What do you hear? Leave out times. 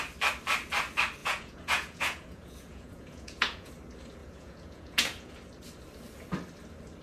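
Cooking noises at a stovetop pot of beef stew.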